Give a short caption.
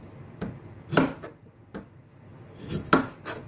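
Chef's knife cutting through beetroot and knocking on a cutting board.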